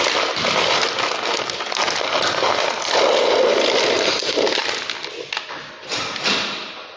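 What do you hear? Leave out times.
About 5 kg of crushed stone poured from a plastic crate into a bait boat's hopper: a long rattling clatter of stones, in several pours with short breaks, as the hopper is loaded for a capacity test. Two short knocks come before the pouring starts.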